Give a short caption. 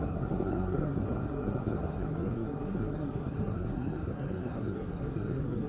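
Alstom Citadis 302 tram heard from inside while running: steady rumble of wheels on rails.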